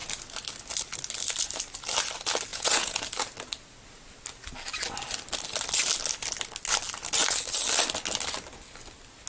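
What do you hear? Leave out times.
Foil wrapper of a 2021 Panini Prizm Baseball card pack being crinkled and torn open by hand.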